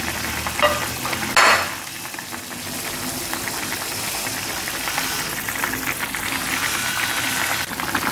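Cassava leaves simmering in coconut-milk gulai: a steady bubbling hiss, with a sharp click about one and a half seconds in.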